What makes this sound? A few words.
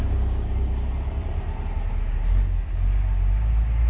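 rumble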